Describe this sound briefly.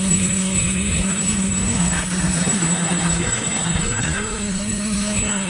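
Quadcopter drone's propellers and motors humming steadily in flight, a high whine over a buzzing drone that shifts slightly in pitch, with a low rumble of wind noise on the microphone.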